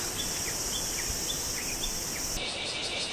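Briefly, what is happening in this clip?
Outdoor nature ambience.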